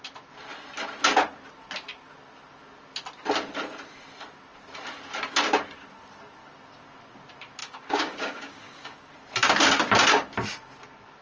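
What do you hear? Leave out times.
A cat swatting and clawing at a desktop computer's DVD drive tray and plastic front panel.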